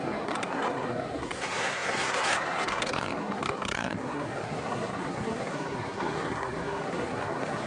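Wind rushing over the microphone of a phone held out on a moving motorcycle at highway speed: a loud, steady rush with a few sudden sharp gusts, the vehicle and road noise buried beneath it.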